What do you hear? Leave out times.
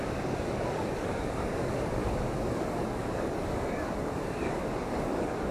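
Steady rush of storm wind buffeting the microphone, mixed with surf breaking on the beach: the wind of Hurricane Helene.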